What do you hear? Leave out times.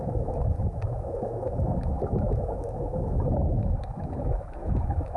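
Water sloshing and gurgling heard underwater through a camera's waterproof housing: a loud, muffled, uneven rumble.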